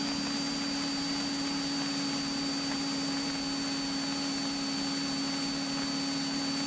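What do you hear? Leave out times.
Steady in-flight cabin noise of a Cessna 172N Skyhawk.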